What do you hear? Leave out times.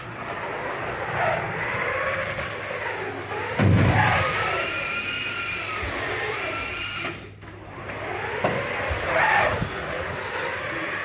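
FRC competition robot's electric drive motors whining, the pitch rising and falling again and again as the robot speeds up and slows down.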